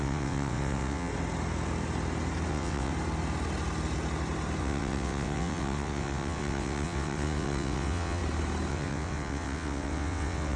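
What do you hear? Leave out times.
Diesel engine of a John Deere wheel loader and its front-mounted snowblower running steadily under load, the blower cutting into a snowbank and throwing snow.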